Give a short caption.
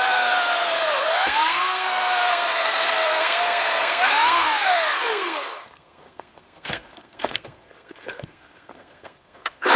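Ryobi 40V HP brushless battery chainsaw cutting through a log. Its electric whine drops in pitch as the chain bites and climbs again as the load eases.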